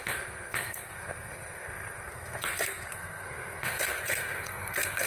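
Airsoft gas blowback pistols firing: sharp cracks, singly and in quick strings of two to four shots.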